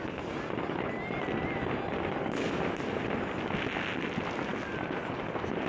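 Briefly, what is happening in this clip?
Many fireworks going off at once across a wide area: a dense, continuous run of bangs and crackles at an even level, with no single burst standing out.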